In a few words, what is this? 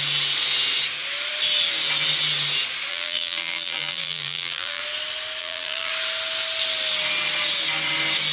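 angle grinder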